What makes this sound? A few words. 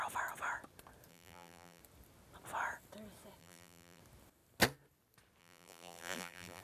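bow and voices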